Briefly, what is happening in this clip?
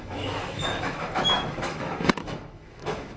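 Lift doors sliding and a handheld camera being jostled as it is carried out of the lift.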